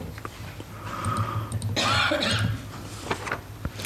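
A person coughing once, about two seconds in, over quiet room tone.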